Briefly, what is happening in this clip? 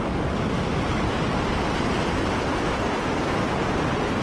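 Ocean surf breaking and washing up on a beach: a steady rush of waves and foam.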